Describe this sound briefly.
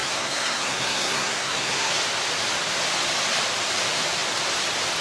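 A steady, even rushing hiss, like running water.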